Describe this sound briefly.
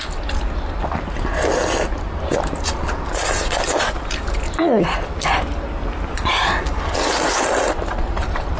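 Rice noodles being slurped from a spicy soup.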